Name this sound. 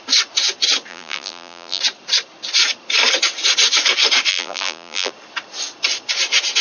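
paintbrush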